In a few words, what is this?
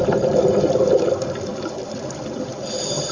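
diver's bubbles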